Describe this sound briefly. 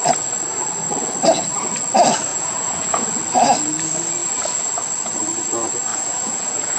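Steady high-pitched insect drone.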